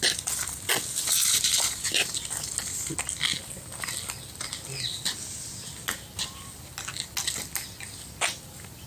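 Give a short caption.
Irregular sharp crunching and crackling clicks, scattered and uneven.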